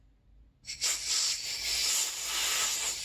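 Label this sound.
butane torch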